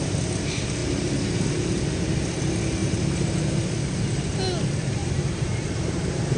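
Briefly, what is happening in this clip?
Steady low rumble.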